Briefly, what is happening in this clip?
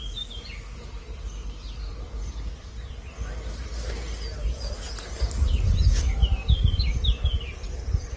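Honeybees humming faintly and steadily around a tree-mounted hive box, with small birds chirping in quick short notes throughout.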